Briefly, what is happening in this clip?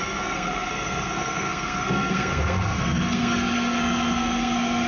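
Adicomp WIND rotary screw air compressor running with a steady mechanical hum and whine.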